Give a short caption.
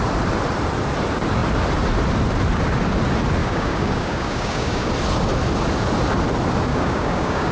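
Surf with wind.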